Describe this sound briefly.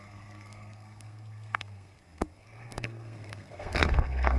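A jet ski engine hums, muffled, heard from a GoPro floating in the water after its mount snapped, with a few sharp knocks against the housing.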